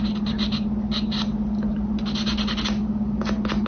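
A nail file rasped quickly back and forth over a fingernail to file off leftover nail glue. The strokes come in short fast runs with brief pauses between them.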